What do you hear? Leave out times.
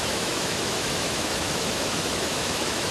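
A small waterfall pouring over a stone wall into a pool, a steady even rush of falling and splashing water.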